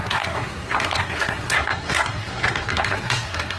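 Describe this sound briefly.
Green-lipped mussel shells clattering and clicking against each other and the metal pan as they are tossed with a spatula, over a steady sizzle.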